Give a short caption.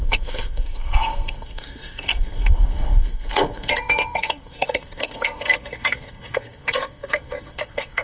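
Irregular metallic clicks and clinks of hands and tools working parts onto a Toyota 3.0L V6 engine as the thermostat housing is fitted back in, with a few dull thumps of handling.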